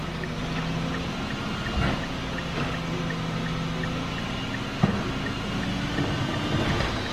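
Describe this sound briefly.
Leach rear-loader garbage truck running its hydraulics with the engine held at raised revs while the cart tipper lifts and dumps a trash cart into the hopper.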